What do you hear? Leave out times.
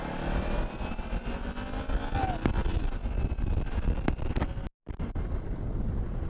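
Kawasaki Ninja sport bike engine running under way, its pitch rising and falling with the throttle, with wind rush on the microphone.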